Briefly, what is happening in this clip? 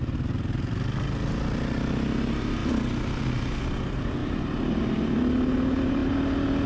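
KTM 520 dirt bike's four-stroke single-cylinder engine running steadily while riding.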